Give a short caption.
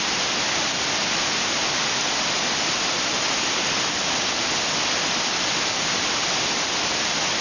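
A waterfall about 70 ft high, and the cascades over boulders below it, rushing steadily: a loud, unbroken rush of falling water.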